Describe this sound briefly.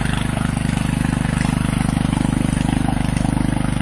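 Honda FJ500 power weeder's small single-cylinder four-stroke engine running steadily as it pulls a ridger tine through the soil, cutting a furrow.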